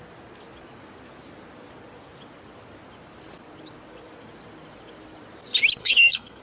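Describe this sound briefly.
A European goldfinch singing.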